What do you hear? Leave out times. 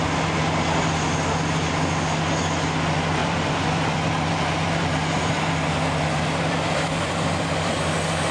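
Cat 769D off-highway dump truck's V12 diesel engine running steadily under load.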